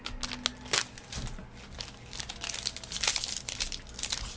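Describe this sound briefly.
Foil trading-card wrapper of a 2019 Panini Chronicles baseball pack being torn open and crinkled by hand. A few scattered crackles come first.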